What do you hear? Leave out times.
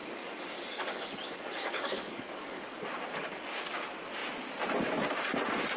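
Steady high-pitched drone of insects.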